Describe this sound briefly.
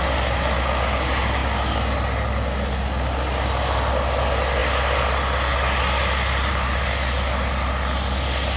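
Airbus AS350B3 helicopter running on the ground with its rotor turning, its turboshaft giving a steady whine with thin high tones, over a steady low rotor hum.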